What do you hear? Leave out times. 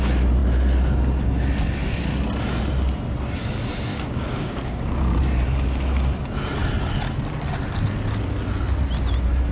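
Wind rumbling and buffeting on the microphone in gusts.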